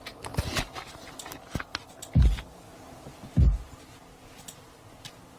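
Computer keyboard and mouse clicking and tapping in a small room, with two loud, dull thumps about two and a half and nearly three and a half seconds in, then only faint occasional clicks.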